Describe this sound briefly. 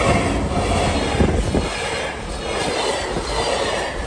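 Class 66 diesel freight train, locomotive 66726, running past a level crossing.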